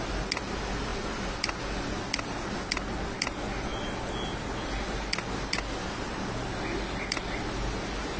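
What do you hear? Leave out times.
Computer mouse button clicking: single sharp clicks at uneven intervals, about fifteen in all, over a faint steady low hum.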